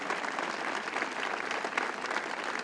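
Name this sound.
crowd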